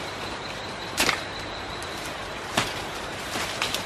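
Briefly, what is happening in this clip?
Sharp woody cracks of bamboo-undergrowth stems being cut.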